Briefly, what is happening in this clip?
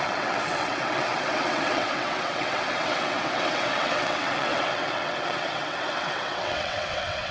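Boeing 787-8 Dreamliner's jet engines running loud and steady as the airliner rolls out on the runway after landing.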